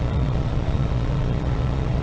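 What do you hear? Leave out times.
Cabin noise on a double-decker bus: a steady low engine and drivetrain hum.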